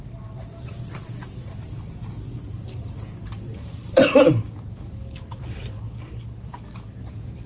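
A person chewing a mouthful of raw beef, with soft wet mouth clicks, and one loud short cough about four seconds in.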